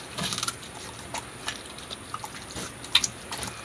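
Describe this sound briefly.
Jindo dog chewing watermelon rind: a steady run of faint, irregular crunches and bites.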